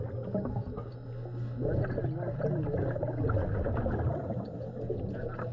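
Underwater gurgling and bubbling from a diver's breathing, over a steady low hum.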